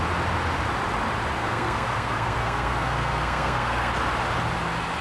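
Construction machinery running steadily: a low engine drone under a constant hiss, with no breaks or impacts.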